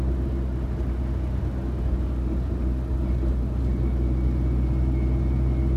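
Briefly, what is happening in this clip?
Steady road noise and engine hum heard from inside a car's cabin while it drives along an expressway, with a low rumble throughout and a faint high steady whine at times.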